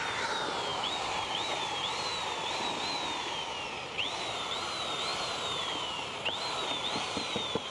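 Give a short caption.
Handheld electric drill-type mixer with a long paddle shaft, the kind used for mixing puttu flour, running in a big aluminium pot and churning milkshake with chunks of ice cream.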